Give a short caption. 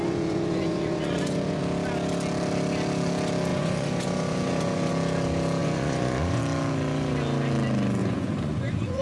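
1978 Chevrolet pickup's engine pulling a weight-transfer sled under load.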